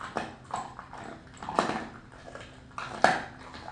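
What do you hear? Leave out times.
A Kelpie-mix dog chewing raw beef tail bone: irregular wet clicks and crunches, with several loud cracks spread through.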